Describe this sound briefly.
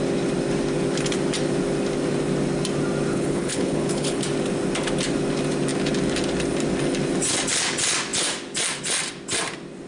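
Steady mechanical hum of a running shop motor.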